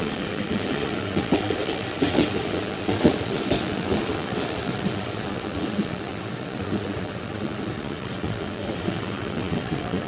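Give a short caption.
Passenger train running at speed, heard from aboard: a steady rumble of wheels on the rails with frequent irregular clacks and knocks.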